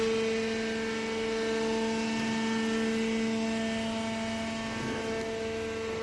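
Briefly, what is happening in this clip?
Hydraulic cardboard baler's electric motor and hydraulic pump running with a steady hum at one fixed pitch.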